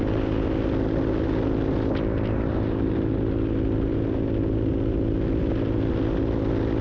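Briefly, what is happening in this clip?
Motorcycle engine running at a steady pitch at cruising speed, heard from the rider's seat, with road and wind noise.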